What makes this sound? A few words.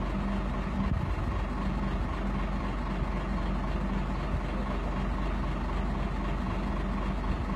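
crane engine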